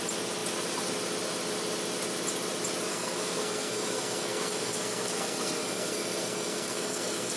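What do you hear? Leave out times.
Pad printing machine running with a steady mechanical hum, with scattered faint clicks from the plastic binding parts being handled in its fixture.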